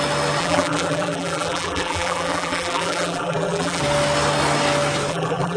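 Dyson upright vacuum cleaner running and being pushed over carpet: a steady motor hum with a higher whine over a rush of air, rising and falling slightly as it moves back and forth.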